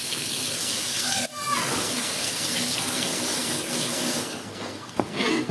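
Tap water running hard into a stainless-steel sink as a fish is rinsed under it. The flow breaks off briefly about a second in, then runs on and dies away near the end.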